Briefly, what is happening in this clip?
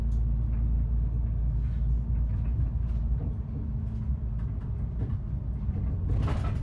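Onboard a VDL DB300 Wright Gemini 2 double-decker bus under way: the diesel engine's low drone, its note rising and falling with the bus's speed, with interior rattles.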